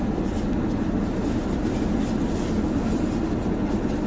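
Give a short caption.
Steady low hum of a car cabin with the air conditioning and engine running, with light scratchy rustling of a cardboard fried-chicken box being handled.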